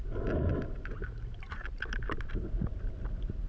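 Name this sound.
water splashing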